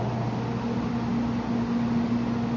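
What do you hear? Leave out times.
Stationary 700 Series Shinkansen train humming at a platform: a steady electrical hum of a few fixed low tones under an even fan-like rush from its on-board equipment, with no change in pitch.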